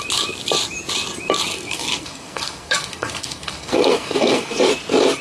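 A metal spatula scrapes and clicks against a clay pan as dry red chillies are stirred while roasting. From about four seconds in, a coconut half is rasped on a traditional coconut scraper in quick, regular strokes, about three a second.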